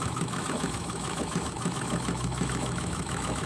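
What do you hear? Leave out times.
Sewing machine running steadily, stitching through a quilt as it is machine-quilted.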